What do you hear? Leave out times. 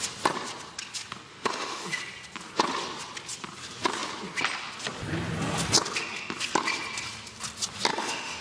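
Tennis rallies on a hard court: the ball struck by rackets again and again in sharp pops, with bounce sounds. Crowd cheering and applause swell up loudly several times between points, with shouts mixed in.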